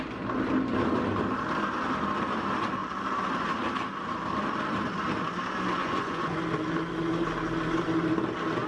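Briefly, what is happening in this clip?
Electric countertop blender running, blending peaches, ice, champagne and condensed milk into a cocktail.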